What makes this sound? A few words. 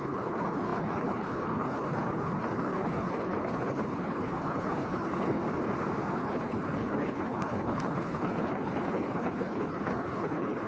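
ship horn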